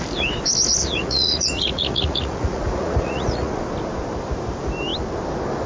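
European golden plover calling, faint: short high whistles and chirps, with a quick run of about five notes about two seconds in, then a few single slurred whistles, one rising near the end.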